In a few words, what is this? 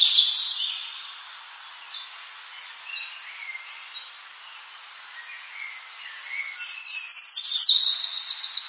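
bird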